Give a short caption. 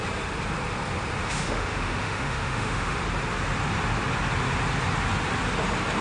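Diesel engines of dump trucks running with a steady low drone as their beds tip out dirt.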